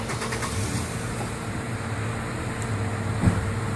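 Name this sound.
vehicle engine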